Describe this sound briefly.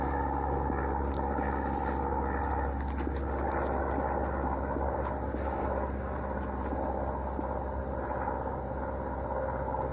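A propeller airplane flying over, a steady engine drone with several held tones that slowly fades.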